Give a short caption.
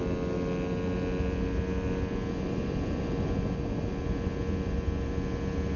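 Mosquito Air helicopter's two-stroke engine running steadily with the rotor turning, a strong even hum.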